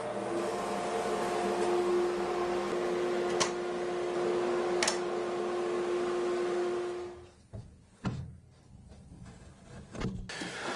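Table saw motor running steadily with a held hum and a hiss of air through the sawdust-filled cabinet; it stops about seven and a half seconds in, followed by a few scattered knocks and clicks.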